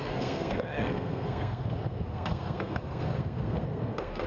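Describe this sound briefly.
Skateboard wheels rolling on a wooden mini ramp: a steady rumble with a few knocks as the board carves and turns.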